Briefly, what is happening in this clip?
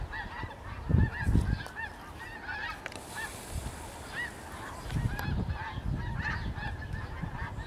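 A large flock of snow geese flying overhead, calling constantly in many short, overlapping high-pitched honks.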